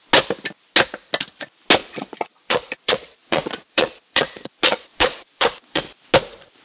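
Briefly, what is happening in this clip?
Axe splitting firewood on a wooden chopping block.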